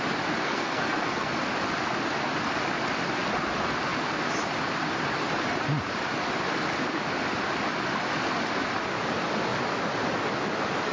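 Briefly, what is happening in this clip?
Steady, loud rush of water, an even hiss without pitch.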